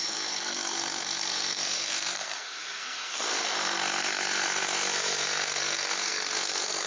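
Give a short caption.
Electric demolition hammer chiselling old plaster off a concrete pool wall.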